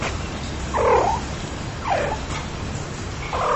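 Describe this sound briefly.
Persian kitten trilling.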